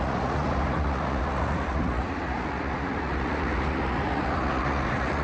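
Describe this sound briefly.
Ride noise inside a moving city bus: a steady low drone from the bus's drivetrain under a haze of tyre and road noise, with no clear change in speed.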